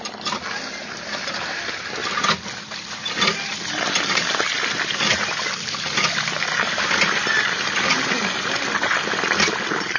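Water from a hand pump pouring in a stream into a metal tray of rice and splashing over the grains as the rice is washed, with a few sharp knocks along the way.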